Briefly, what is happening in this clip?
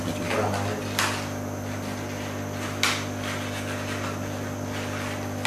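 Long latex modelling balloon being twisted and handled into a balloon dog: four short, sharp rubbing sounds of rubber stand out over a steady low electrical hum.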